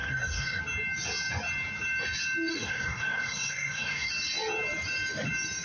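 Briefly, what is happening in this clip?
Freight cars of a CPKC train rolling past over a road crossing: a steady rumble of wheels on rail, with sharp clacks now and then as wheels cross rail joints. Steady high ringing tones run through it all.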